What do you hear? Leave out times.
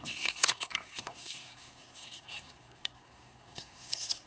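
Small sheet of origami paper being folded by hand: sharp paper crackles and clicks as the creases are pressed flat, with soft rubbing swishes of fingers running along the folds.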